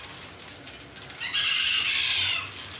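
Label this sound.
animal call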